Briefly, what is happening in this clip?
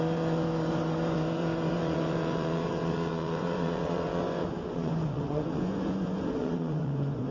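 1990 NA Spec Miata's 1.6-litre four-cylinder engine heard from inside the car, pulling hard.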